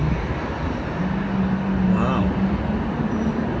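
Steady rumble of city traffic heard through an open high-rise window, with a low steady hum setting in about a second in.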